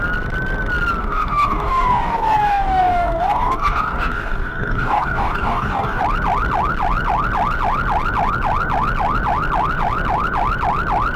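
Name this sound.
siren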